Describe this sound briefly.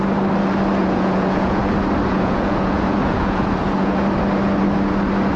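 A 2017 Kawasaki SX-R 1500 stand-up jet ski's four-cylinder engine running at steady cruising speed, over a constant rush of water and wind.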